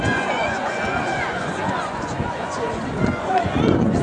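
Overlapping chatter of several people talking at once, with no single voice clear enough to make out words.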